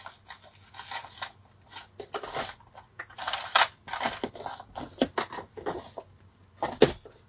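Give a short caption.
Rummaging through jewellery-making supplies.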